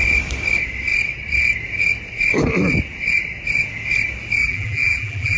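Cricket chirping in a steady rhythm, about two chirps a second, with a brief low thump about two and a half seconds in.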